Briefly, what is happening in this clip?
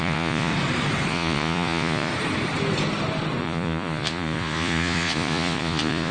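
Steady road-traffic noise with a low engine hum.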